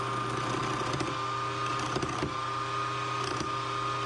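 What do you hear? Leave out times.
Budget Aldi wood-turning lathe running with a steady motor whine while a hand chisel cuts a spinning spindle of wet, freshly fallen wood, with intermittent scraping from the cut.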